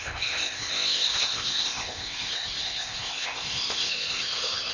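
Small electric motor and gearbox of an MN99S RC crawler whining at a high pitch that rises and falls with the throttle, over the rush of river water.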